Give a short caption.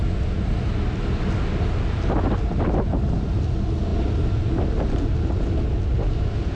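Wind buffeting an action camera's microphone over the rumble of a bicycle riding on asphalt, steady throughout with a few light knocks from the road.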